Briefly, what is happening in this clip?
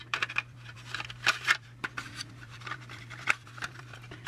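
Small clicks and scrapes of plastic model-car parts being handled, as a wheel and the plastic chassis of a model kit are fitted and pressed into the car body, over a steady low hum.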